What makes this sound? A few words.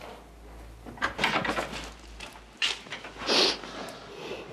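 footsteps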